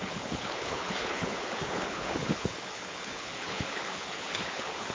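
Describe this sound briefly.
Hurricane wind and heavy rain, with gusts buffeting the microphone.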